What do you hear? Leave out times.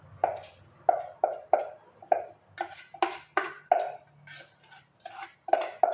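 Metal blender jar knocked again and again against the rim of a metal mixing bowl to shake out ground fish paste.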